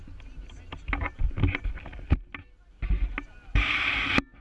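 Water slapping and knocking irregularly against the catamaran's hulls over a low wind rumble on the microphone, with a loud splash-like hiss about four seconds in.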